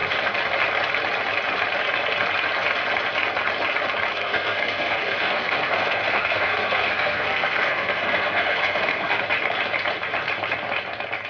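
A steady buzzing hiss with a faint low hum under it, left after the band stops playing. It fades and dies away right at the end.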